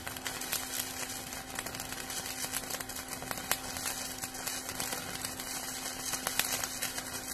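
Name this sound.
arc welding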